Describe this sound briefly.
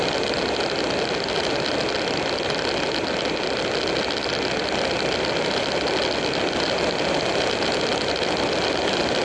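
Buell 1125R motorcycle's V-twin engine running at a steady cruise, mixed with wind and road noise on a bike-mounted camera.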